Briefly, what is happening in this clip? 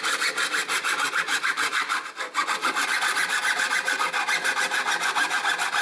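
Hacksaw cutting through the casing of a car-audio capacitor in rapid, even back-and-forth strokes.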